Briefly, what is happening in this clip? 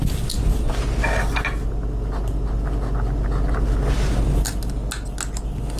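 A pen writing on paper, with a few light clicks and taps of small objects handled on a table over a steady low hum.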